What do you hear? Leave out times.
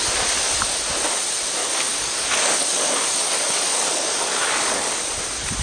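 Steady hiss of skis sliding over packed snow, mixed with wind rushing over the microphone as the skier carrying the camera moves downhill.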